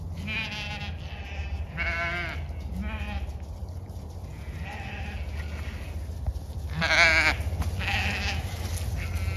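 Zwartbles sheep bleating, about seven separate quavering bleats from the flock, the loudest about six and a half seconds in.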